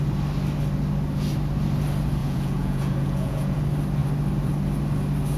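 Steady low hum with an even hiss of background machine noise in a room.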